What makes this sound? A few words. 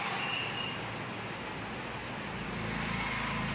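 traffic noise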